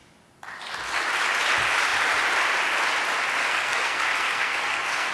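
A large audience applauding, breaking out suddenly about half a second in after a brief hush, then holding steady.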